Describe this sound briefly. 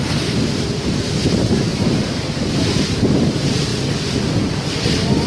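Water rushing and splashing in a passenger ferry's wake.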